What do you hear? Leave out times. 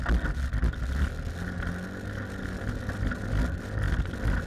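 PGO 250 buggy's engine with a Malossi CVT variator, heard from on board at racing speed, its revs rising and falling as it is driven hard over a rough ploughed-dirt track, with knocks and rattles from the chassis over the bumps.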